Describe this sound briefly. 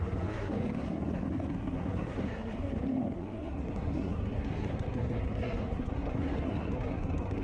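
Enduro dirt bike engine running under way, the throttle rising and falling constantly.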